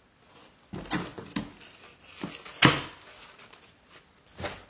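Craft mesh tubing and supplies being handled on a cutting mat: rustling with a scattering of sharp clicks and taps, the loudest about three seconds in.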